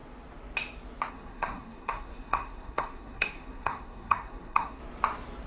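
Metronome clicking in three-four time, a little over two beats a second, with a brighter accented click on every first beat; it starts about half a second in.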